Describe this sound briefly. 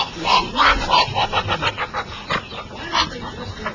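Muscovy duck making a run of short, soft breathy sounds, irregularly spaced.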